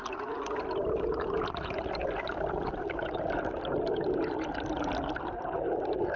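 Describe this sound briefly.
Underwater sound picked up by a camera in its waterproof housing: a steady, muffled rushing with many small crackles.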